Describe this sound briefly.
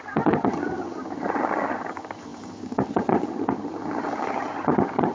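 Small aerial fireworks shells bursting.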